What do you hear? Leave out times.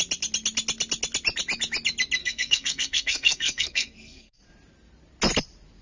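Lovebird 'ngekek'.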